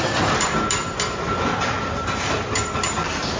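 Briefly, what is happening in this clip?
Hammer blows on sheet metal.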